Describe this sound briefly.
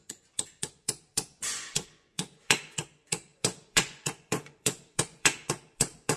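Hammer tapping repeatedly on a steel plate over the bearing of a power tiller gearbox, seating it around the shaft.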